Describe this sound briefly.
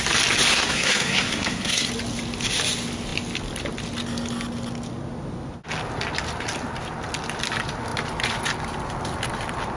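Black bear cubs scrambling up tree trunks and through dry fallen leaves: claws scratching bark and leaves crackling, in dense bouts.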